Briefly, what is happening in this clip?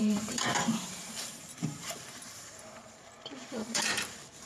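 A damp cloth scuffing and rubbing over the inside walls and floor of a microwave oven cavity, with small clicks and knocks.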